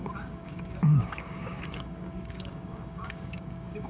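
Chewing a red Twizzler licorice twist: faint, scattered mouth clicks, with a brief vocal sound about a second in.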